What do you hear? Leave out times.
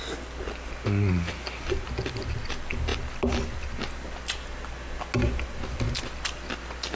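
Close-miked eating: chewing and mouth clicks from a person eating kimchi stew and rice.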